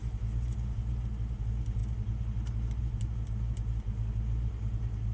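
Vehicle engine idling, a steady low drone heard from inside the cab, with a few faint ticks.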